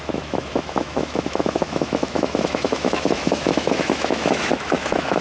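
Hoofbeats of several trotting harness horses on a sand track, a fast, overlapping patter that grows louder as the horses and sulkies come past.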